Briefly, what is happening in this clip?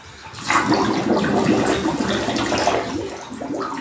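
Bathwater sloshing and splashing in a full tub as a clothed body moves in it.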